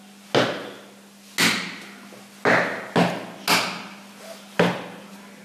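A beatbox-style rhythm of shoe stomps and hand slaps: seven sharp hits in an uneven pattern, each dying away briefly in a small room, over a faint steady hum.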